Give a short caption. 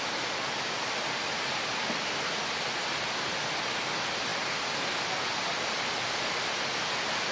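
Heavy tropical downpour falling on a corrugated metal veranda roof and the garden beyond, a steady, even hiss that does not let up.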